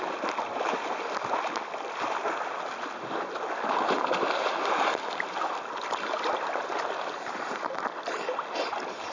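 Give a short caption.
Sea water sloshing and splashing around a camera held at the surface by a swimmer, with many small splashes and slaps.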